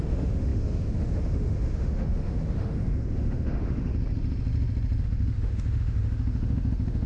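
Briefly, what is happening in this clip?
Ducati motorcycle engine running on the move under heavy wind rumble on the microphone.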